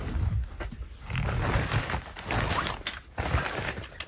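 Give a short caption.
Fabric rustling and scraping, with scattered light clicks and knocks, as a folding camp cot with a metal frame is worked out through the doorway of a fabric ice-fishing tent. Boots shift in the snow.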